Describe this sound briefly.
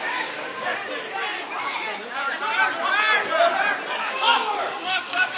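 Several men's voices shouting and calling out over one another during open play in a Gaelic football match, players and sideline spectators, with none of the words clear.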